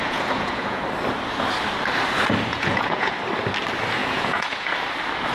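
Ice hockey play: skates scraping the ice over a steady rink hiss, with a run of sharp stick and puck clacks from about one and a half to four seconds in.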